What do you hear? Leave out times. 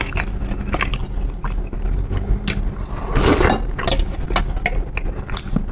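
Close-miked chewing and wet mouth clicks of someone eating soft canned mackerel.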